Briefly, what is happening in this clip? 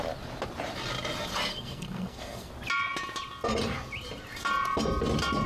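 Light clicks and rustling of handling.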